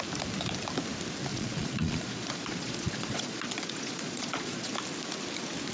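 Thawing lake ice crackling as it shifts, pushed up and down by a slight breeze: faint, scattered sharp clicks and ticks, with a duller low knock about two seconds in and a short run of low knocks near the end.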